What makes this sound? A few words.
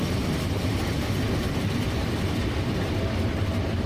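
train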